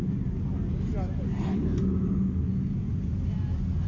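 Steady low rumble with faint distant voices now and then.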